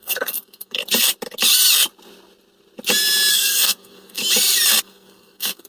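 Small cordless electric screwdriver whining in short runs of about a second, three times, as it drives in the rear skid plate's screws, with light clicks and taps in between.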